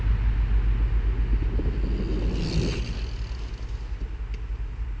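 A Cannondale Habit SE mountain bike rushing past close by on the dirt trail, its tyres and drivetrain hissing and rattling, loudest about two and a half seconds in, over a steady low wind rumble on the microphone.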